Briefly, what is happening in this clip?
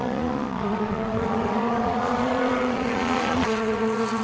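Mitjet race cars' Renault 2.0-litre four-cylinder engines at racing speed, over a steady engine drone, revving up with a climbing pitch that drops back at each upshift, several times over.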